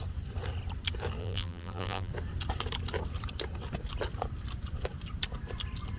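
Two people chewing crispy fried pork jowl: the crackling skin crunches in short, irregular crunches a couple of times a second.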